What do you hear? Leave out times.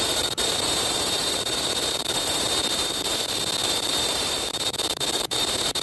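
Semi-automatic tie-on face mask machine running: a steady mechanical whir and hiss with constant high-pitched whines.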